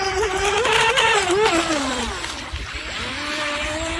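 Atomik Barbwire brushless RC racing boat's electric motor whining as it runs across the water, the pitch wavering up and down with throttle. It fades away about two seconds in, then comes back with rising pitch.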